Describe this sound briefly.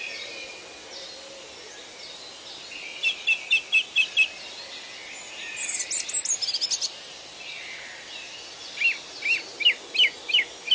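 Several songbirds singing.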